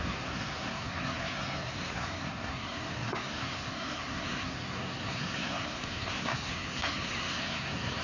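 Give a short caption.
Sliced onions sizzling in hot oil in a pan, a steady frying hiss broken by a few sharp pops.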